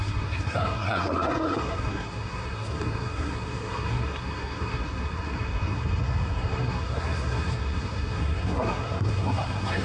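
A football being kicked with a sharp thud on an artificial-turf pitch, amid scattered shouts from players and onlookers over a steady low hum.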